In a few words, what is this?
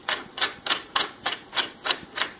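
bolt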